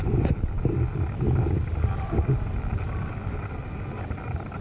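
Steady low rumble of outdoor street ambience, with faint voices now and then in the first half.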